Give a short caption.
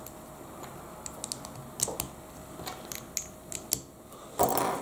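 Small plastic LEGO bricks clicking and snapping together in the hands, in scattered sharp clicks.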